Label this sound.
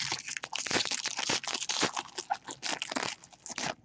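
card pack wrapper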